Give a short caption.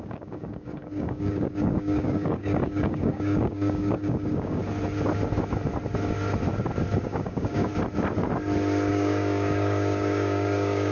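Motorboat engine running steadily under a rushing noise of wind and water.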